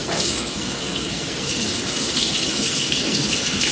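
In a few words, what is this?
faucet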